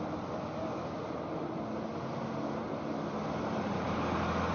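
Trucks' diesel engines running under load as they climb slowly, a steady low drone that grows louder over the last couple of seconds as they draw near.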